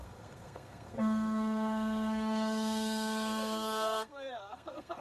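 A vehicle horn held on one steady low note for about three seconds, starting and stopping abruptly.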